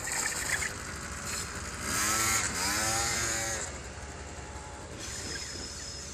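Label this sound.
scooter engine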